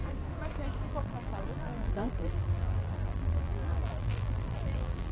weekly market - Köln, weekly market
friday market near "Apostelnkirche", may 30, 2008. - project: "hasenbrot - a private sound diary"